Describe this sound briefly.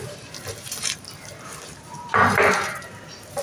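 A hand mixing gram flour into shredded cabbage in a bowl.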